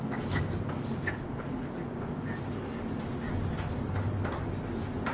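Scratching and light tapping of writing on a school slate, with small rustles, over a steady background noise.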